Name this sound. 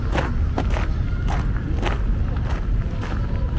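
footsteps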